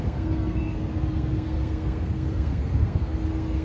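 Boat engine droning steadily as a low rumble, with a steady hum coming in about half a second in.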